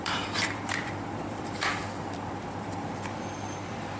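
A few small plastic clicks and taps from handling the Dovpo EZ-FONE, a vape mod built as an iPhone 5 case, as the phone is fitted into it. The sharpest click comes about two seconds in, over a low steady hum.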